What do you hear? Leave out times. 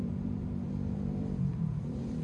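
A motor vehicle's engine accelerating.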